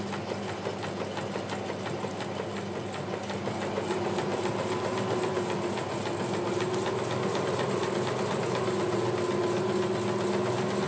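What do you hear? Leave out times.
Homemade plywood belt sander driven by a washing-machine motor, running with nothing on the belt. It gives a steady motor hum with the belt whirring over its rollers.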